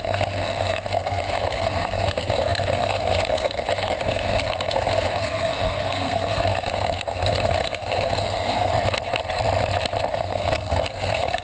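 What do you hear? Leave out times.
Mountain bike descending a rocky dirt trail, heard from a handlebar-mounted camera: a steady rushing noise with frequent rattles and knocks as the bike rolls over rocks and bumps.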